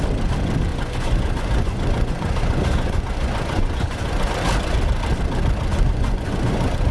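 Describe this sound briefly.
Vintage tractor engines running steadily under load while pulling mounted ploughs through the soil.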